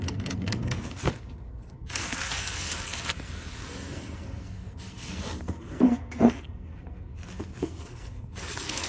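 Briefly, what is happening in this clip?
Paper packaging and a bag being handled during an unboxing: uneven rustling, crinkling and scraping with small clicks.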